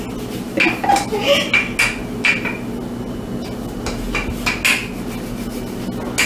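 Wooden rolling pin working dough on a wooden board, with an irregular run of sharp wooden knocks and clacks as the pin and board bump; the loudest knock comes about four and a half seconds in.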